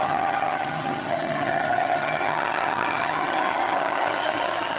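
Sound of a basketball game in a gym: players' voices echoing through the hall, sneakers squeaking on the hardwood floor, and a basketball bouncing.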